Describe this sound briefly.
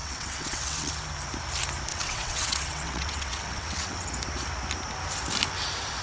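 Soft footsteps and rustling on a grass lawn, as scattered light clicks over a faint, steady low rumble.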